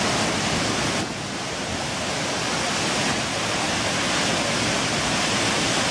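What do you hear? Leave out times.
Waterfall.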